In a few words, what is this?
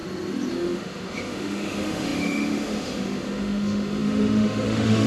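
vehicle engine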